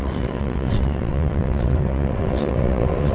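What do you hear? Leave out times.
A bass boat's bow-mounted trolling motor humming steadily under a rumble of wind on the microphone, with a couple of sharp clicks and faint high chirps repeating throughout.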